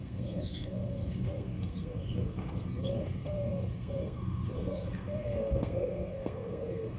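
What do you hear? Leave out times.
A pigeon cooing faintly: a long run of low, rising-and-falling notes. A few short high chirps of small birds come in between.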